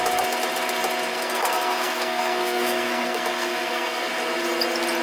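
A steady mechanical hum with several tones layered over a faint hiss, and a few light ticks.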